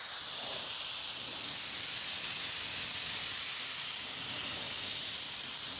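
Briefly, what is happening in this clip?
Compressed-air paint spray gun spraying a coat of paint.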